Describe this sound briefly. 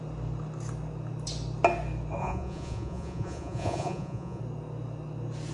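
Hot milk tea poured from a saucepan through a metal tea strainer into ceramic mugs, with scattered sharp clinks of the strainer and pan against the mugs.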